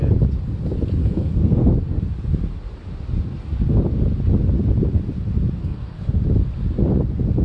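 Wind buffeting the microphone: a loud, low, rumbling noise that swells and eases in gusts.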